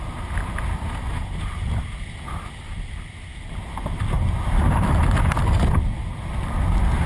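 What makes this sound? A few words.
wind noise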